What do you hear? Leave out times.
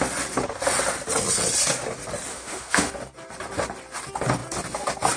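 Cardboard toy box being handled and opened by hand.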